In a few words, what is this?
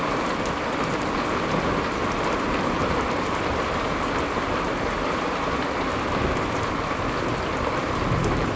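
rain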